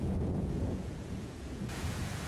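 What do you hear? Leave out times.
Thunderstorm with steady heavy rain hiss and rolling thunder.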